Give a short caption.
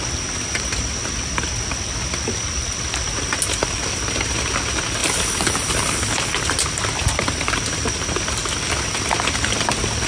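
Steady rain falling.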